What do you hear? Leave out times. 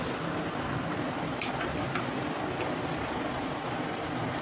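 Uttapams sizzling on a hot tava: a steady, even hiss. A few light clicks of a spoon against a small bowl sound over it as chutney is scooped out.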